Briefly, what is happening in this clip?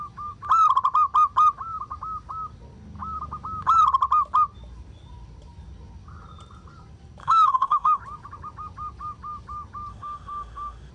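Zebra dove (perkutut) calling over and over: runs of quick staccato cooing notes, with several harsher, rougher bursts. These are the 'kerot' churring calls of an aroused male zebra dove.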